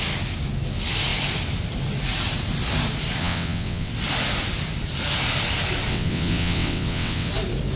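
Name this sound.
broom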